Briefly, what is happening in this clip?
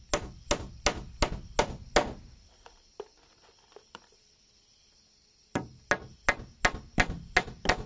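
Claw hammer driving nails into wooden floor-frame timbers.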